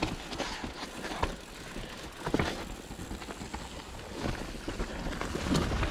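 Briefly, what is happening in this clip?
Commencal mountain bike rolling down a wet, rocky dirt trail: tyres crunching over gravel, rocks and roots, with the chain and frame rattling in frequent knocks. Wind rumbles on the handlebar-mounted camera's microphone.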